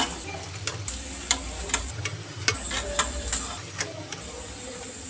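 A spatula clicking and scraping against a shallow metal pan as a paratha is pressed and turned while it cooks, with a steady sizzle underneath. The quick, irregular clicks stop about three and a half seconds in.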